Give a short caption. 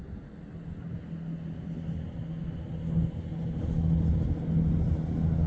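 Boat engine droning steadily, with wind on the microphone and water noise.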